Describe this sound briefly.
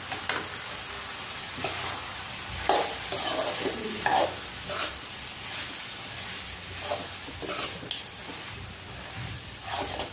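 A steel spoon stirring and scraping chicken masala around a steel pot, in irregular strokes, over a steady sizzle of the chicken frying in oil.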